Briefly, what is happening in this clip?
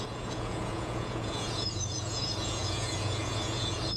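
Metal lathe cutting a groove into a stainless steel conflat flange.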